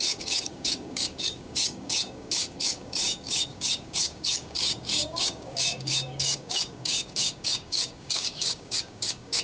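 Handheld wire brush scrubbing back and forth across the face of a wheel spacer, in quick, even scraping strokes, about three or four a second, stopping shortly before the end. The brushing cleans the mounting surface before the wheel goes on.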